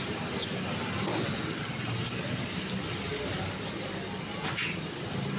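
A few sharp knocks over a steady low rumble: the loudest about a second in, two smaller ones near the end.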